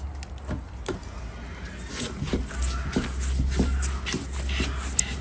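Hands working sticky bread dough, then rounding a dough ball on a floured wooden board: soft, irregular slaps and taps over a low, steady rumble.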